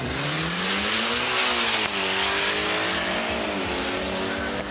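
Two Mitsubishi Lancer Evolution X sedans, with turbocharged 2.0-litre four-cylinder engines, launching off a drag strip start line and accelerating hard away. The engine note climbs, drops at an upshift about two seconds in, and drops again at another shift near four seconds.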